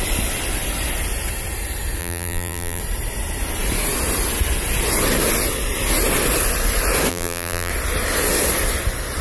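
Low-pressure softwash spray of cleaning solution striking a corrugated metal roof: a steady hissing wash that swells louder a few times in the second half.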